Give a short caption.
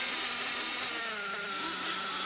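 Radio-controlled off-road racing car's motor.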